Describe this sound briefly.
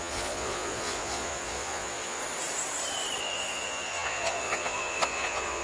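Insects droning steadily at a high pitch in tropical forest.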